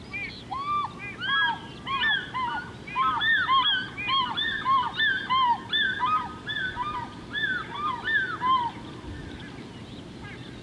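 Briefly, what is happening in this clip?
A flock of geese calling.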